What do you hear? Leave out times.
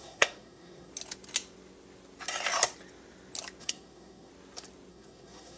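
Metal spring-release cookie scoop clicking again and again as its squeeze handle is worked, with short scrapes of the scoop against the saucepan while thick cookie dough is scooped out and dropped. The clicks come at an irregular pace.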